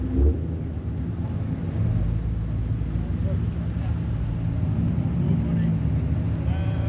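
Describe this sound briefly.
A car engine running at changing revs, its pitch stepping and rising a few times as it pulls, with indistinct voices in the background.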